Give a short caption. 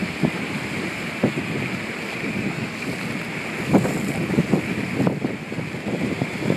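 Gusty storm wind buffeting the microphone, with choppy water churning and slapping against the floating docks.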